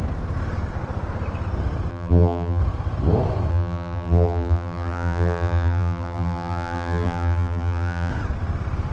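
Motorcycle engines running, with a few short revs about a second apart from about two and a half seconds in.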